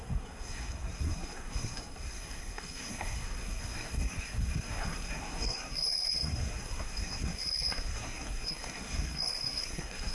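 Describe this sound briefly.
Mountain bike rolling over a dirt singletrack: a constant low rumble and knocking from the tyres and frame on the trail, with wind on the microphone.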